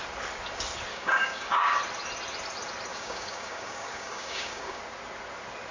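Two quick play barks from a West Highland white terrier, about one and a half seconds in, the second louder.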